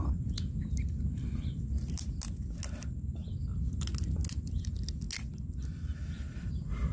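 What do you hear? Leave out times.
Grilled crab shell being pulled apart and cracked by hand: scattered sharp cracks and crunches.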